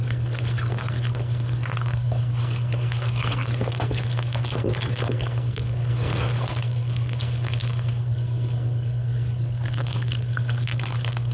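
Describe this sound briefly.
A West Highland White Terrier biting into a soft cooked dog-food donut and chewing it, with many irregular wet clicks and smacks, over a steady low hum.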